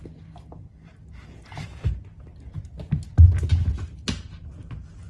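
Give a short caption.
A Redbone Coonhound and a cat tussling on a rug.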